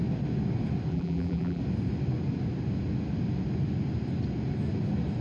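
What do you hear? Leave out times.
Steady low cabin noise of an Airbus A330-300 in flight, engine and airflow noise heard from a seat over the wing while the airliner descends toward landing.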